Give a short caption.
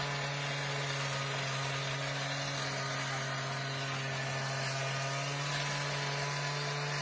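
An engine running steadily at constant speed: a low, unchanging hum with a hiss over it.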